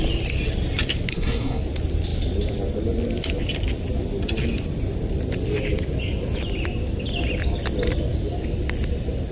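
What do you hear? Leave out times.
A steady high insect chorus drones on throughout. A few sharp clicks break through it.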